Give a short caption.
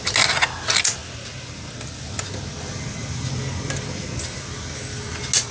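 Scattered sharp clicks and taps of a small screwdriver and fingers on the metal hard-drive bracket and plastic case of a Lenovo Y460 laptop as the hard disk is unscrewed for removal.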